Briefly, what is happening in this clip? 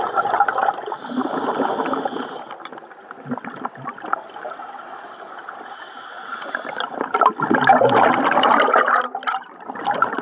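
Scuba diver breathing underwater through a regulator: a hissing inhale.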